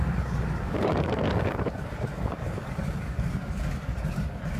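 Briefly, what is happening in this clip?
Pratt & Whitney R-985 nine-cylinder radial aircraft engine on a ground run being throttled back.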